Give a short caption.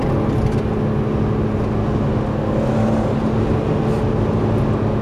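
BMW E46 M3's S54 3.2-litre straight-six running at Autobahn speed, heard from inside the cabin over road and wind noise.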